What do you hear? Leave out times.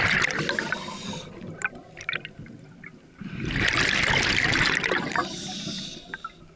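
Exhaled bubbles from a scuba regulator, heard underwater.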